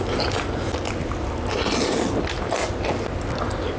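A person biting and chewing food, a string of short, noisy eating sounds with the loudest about two seconds in.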